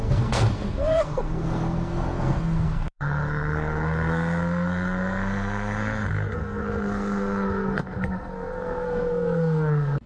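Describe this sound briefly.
Vauxhall Corsa VXR 1.6 turbo four-cylinders on loud exhausts. First one revving under acceleration from inside the car.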